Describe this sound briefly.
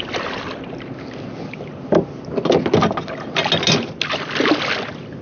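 Water sloshing and knocks against a plastic fishing kayak's hull while a hooked barracuda is played close alongside.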